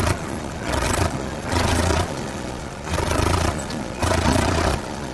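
Sonalika Sikandar DI 50 RX 52 hp tractor engine revved in about five repeated surges, roughly one a second, dropping back between them, as the loaded tractor struggles to pull free of deep mud.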